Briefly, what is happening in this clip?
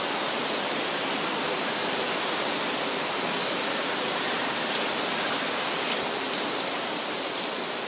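Steady outdoor rushing noise, even and unbroken, with faint high chirps and a few small ticks here and there.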